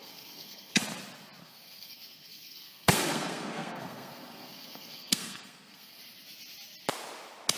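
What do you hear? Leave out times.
Aerial fireworks going off one after another.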